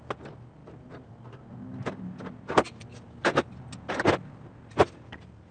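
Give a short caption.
Hand tools and a piece of copper tubing clinking and clanking as they are handled and set down on a workbench: a dozen or so irregular sharp metallic knocks.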